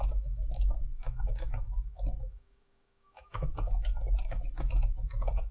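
Typing on a computer keyboard: quick runs of keystrokes, broken by a pause of about a second near the middle, over a faint steady hum.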